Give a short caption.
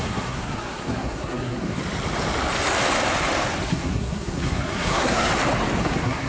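Small sea waves breaking and washing onto a sandy shore.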